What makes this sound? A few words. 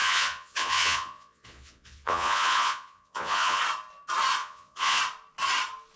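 sponge float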